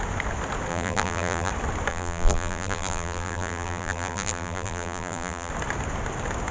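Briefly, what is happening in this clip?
Steady rain falling, with the sharp ticks of single drops striking close by.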